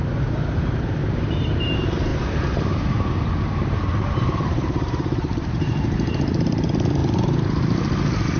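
Motorbike engine running close by over a steady street-traffic rumble, loudest from about four and a half to seven and a half seconds in.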